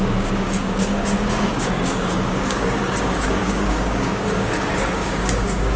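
Hand vegetable peeler scraping the skin off a raw potato in quick repeated strokes, about three to four a second, over a steady low hum.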